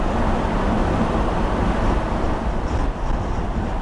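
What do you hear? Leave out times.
A car driving at a steady speed: continuous tyre and road noise with a low engine hum, unchanging throughout.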